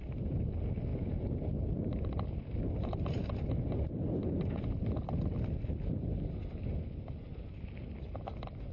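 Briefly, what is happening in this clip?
Trek Rumblefish Elite full-suspension mountain bike speeding down a dirt singletrack: tyres rolling and the bike rattling over the rough trail, with heavy wind rumble on the microphone.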